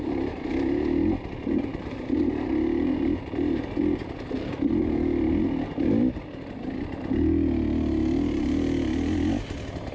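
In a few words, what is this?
dirt bike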